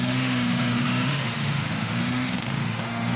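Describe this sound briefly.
ATV engines revving in deep mud.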